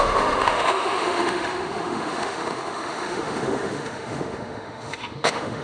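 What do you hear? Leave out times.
Skateboard wheels rolling on rough asphalt, the rolling fading away.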